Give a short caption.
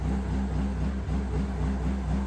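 Gas engine of a Hud-Son Oscar 52 band sawmill running under load while its blade cuts along a large sugar maple log: a steady engine drone with a fast, even pulsing beat.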